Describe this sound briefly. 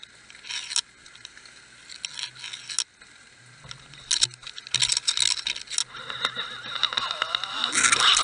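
Underwater sound of a jigged bucktail fishing rig picked up by a camera mounted on the line: scattered sharp clicks and knocks over a faint steady high whine.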